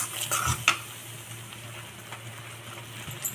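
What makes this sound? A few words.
spoon stirring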